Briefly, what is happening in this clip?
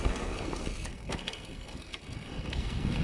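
Downhill mountain bike rolling fast over a dirt trail: a steady rumble of wind on the microphone and tyres on the dirt.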